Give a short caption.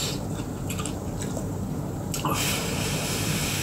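A person blowing on hot instant ramen noodles held up on chopsticks to cool them: a few short puffs.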